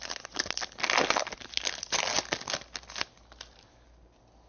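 Foil wrapper of a trading-card pack crinkling and tearing as it is ripped open, a dense crackle for about three seconds, then fading to quieter handling of the cards.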